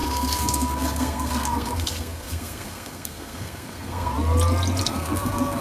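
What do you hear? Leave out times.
Electric potter's wheel motor whining steadily.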